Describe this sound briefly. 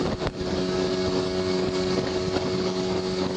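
Outboard motor of a small boat running steadily at speed, a constant engine hum, with water splashing along the hull.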